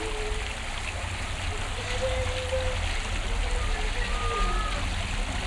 clervaux, fountain
A water fountain at the beginning of the towns small traffic free zone. The sound of the water and children running around, screaming in local tongue and playing catch me.
Recorded in the early evening on a warm windy summer day.
Clervaux, Springbrunnen
Ein Springbrunnen am Beginn der Fußgängerzone der Stadt. Das Geräusch von Wasser und rennenden Kindern, im lokalen Dialekt rufend und Fangen spielend. Aufgenommen am frühen Abend an einem warmen windigen Sommertag.
Clervaux, jet d’eau
Une fontaine qui crache son jet à l’entrée de la zone piétonne de la ville. Le bruit de l’eau et des enfants qui courent, s’interpellent dans le dialecte local et jouent au chat et à la souris. Enregistré tôt le matin, un jour d’été chaud et venteux.
Projekt - Klangraum Our - topographic field recordings, sound objects and social ambiences